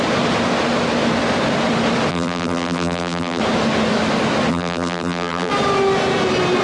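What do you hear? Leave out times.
Water rushing out of a concrete dam's spillway outlets in a heavy, steady discharge.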